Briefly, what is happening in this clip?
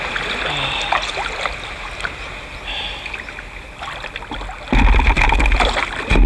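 Sea kayak paddle strokes splashing and water sloshing around the hull.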